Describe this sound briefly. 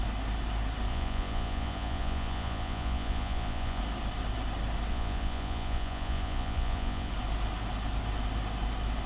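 Light single-engine propeller airplane's engine and propeller droning steadily in cruise, heard from inside the cockpit.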